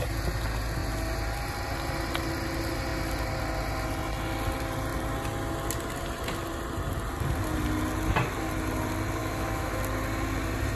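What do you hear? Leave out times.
Liebherr wheeled excavator's diesel engine running steadily under load, with a hydraulic whine whose pitch shifts as the grapple swings and handles brush. A few sharp cracks sound now and then.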